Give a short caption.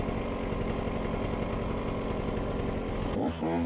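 Dirt bike engine running at a steady low speed.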